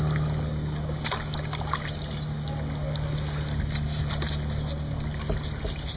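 Kayak paddling on flat water: paddle blades dipping and dripping, with light splashes scattered through and a single sharp knock about a second in, over a steady low hum.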